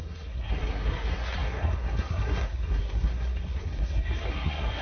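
Passenger train running with a steady low rumble. Pitched tones sound over it twice, about a second in and again near the end.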